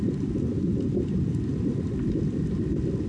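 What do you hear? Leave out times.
Steady, muffled low rumble of underwater ambience.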